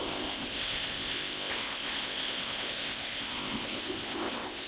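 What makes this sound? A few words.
pressure washer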